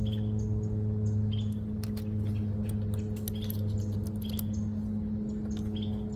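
A steady low hum runs throughout while small birds give repeated short, high chirps. A few light metallic clicks come about one and a half to two and a half seconds in, from an Allen key turning the bolts on an electric scooter's stem clamp.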